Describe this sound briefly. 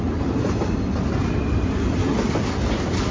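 Double-stack intermodal freight train's well cars rolling past close by, a steady loud rumble and clatter of wheels on rail.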